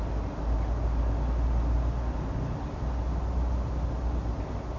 Crows and other birds speak to each other in the reverberant place. Their voices woke me up. It is cloudy. One of the crows fly by near my recording spot. There is a noise of the huge twenty lane highway (Leningradsky Prospekt) on the background. Trees have no leafs yet, so you can clearly hear the traffic that circa 700 meters away from the recording spot.
Recorded on Zoom H5 built-in X/Y stereo microphone by hand.
25 March 2019, 06:00